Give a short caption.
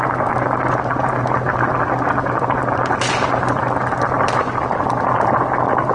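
A cauldron of liquid bubbling steadily, with a few sharper pops breaking through and a steady low hum beneath.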